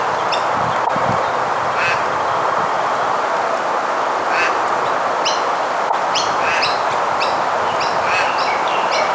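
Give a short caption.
Small birds chirping and twittering over a steady background hiss.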